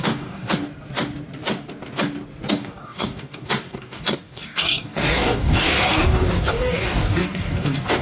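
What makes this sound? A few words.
hammer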